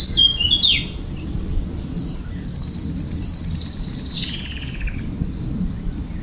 Soundscapes > Nature
Birds in Dutch Mountains
Birds whistling in south Netherlands with airplanes passing high over (as allways in NL)
birds, field-recording